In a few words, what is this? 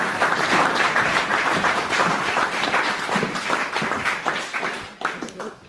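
applause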